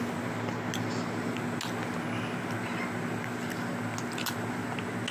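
Four short, sharp taps, the loudest about one and a half seconds in and again near the end, over a steady low hum.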